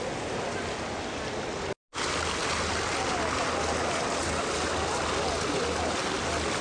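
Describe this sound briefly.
Water fountain jets splashing into a stone basin: a steady, loud rush of falling water.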